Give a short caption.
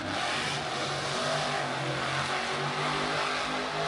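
Monster truck engine revving up and down several times.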